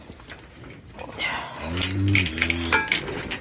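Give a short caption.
Beef cattle mooing repeatedly in the calving pen, about eight separate low calls.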